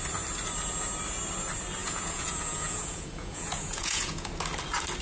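Small battery-powered electric gear motor of a wired-remote toy shovel loader whining steadily as it drives the plastic boom arm, stopping a little past halfway. A quick cluster of sharp plastic clicks and clatter follows.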